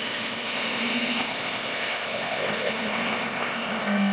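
Diesel engine of a pull vehicle running hard under load as it hauls the sled down the track. It gives a loud, steady drone that steps up slightly in pitch about one and a half seconds in.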